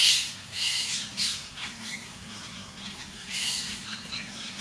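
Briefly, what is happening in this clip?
Monk parakeets squawking around their communal stick nest: harsh, chattering calls coming in repeated bursts. A low steady hum runs underneath.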